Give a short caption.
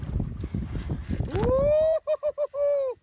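Wind buffeting the microphone over boat and water noise.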